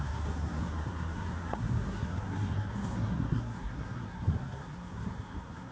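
Street traffic: a motor vehicle's engine running close by, a steady low rumble that eases off near the end.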